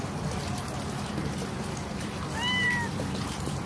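A black-and-white cat gives one short meow about two and a half seconds in; the pitch rises slightly and then falls. A faint steady hiss runs underneath.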